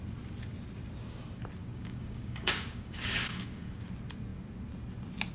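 Metal binder-clip handles clicking as they are squeezed out of the clips on a folded cloth face mask, with a brief rustle of cloth. The sharpest click comes about two and a half seconds in, and a smaller one near the end.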